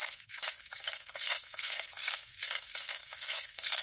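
Hand-twisted clear plastic pepper grinder grinding fresh black peppercorns, a quick, even series of gritty grinding strokes, about three or four a second.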